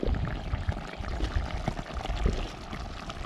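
Chopped vegetables tipped from a stainless steel bowl into a pot of simmering crayfish soup, pushed out with a stick: splashing and plopping into the liquid, with irregular clinks and scrapes against the metal bowl.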